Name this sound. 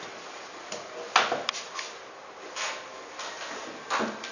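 knocks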